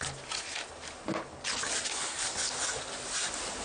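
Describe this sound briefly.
Paper being handled at a desk: irregular rustling, shuffling and light taps as sheets are moved and sorted by hand, with pen-on-paper writing at times. A few sharper clicks stand out.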